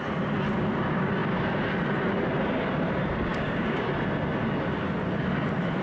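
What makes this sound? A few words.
airplane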